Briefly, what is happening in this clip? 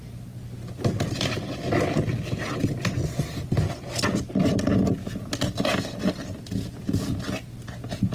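Sheets of card and paper being handled on a desk.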